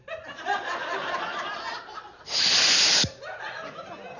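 Comedy-club audience laughing, with one loud hissing breath close to a handheld microphone a little past halfway, lasting under a second.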